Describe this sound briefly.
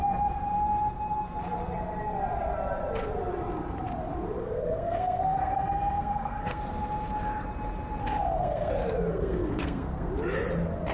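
A siren wailing in slow cycles.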